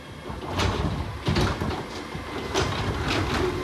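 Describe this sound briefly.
McNeilus ZR garbage truck pulling away, its engine whine sliding up and down in pitch as it accelerates and shifts.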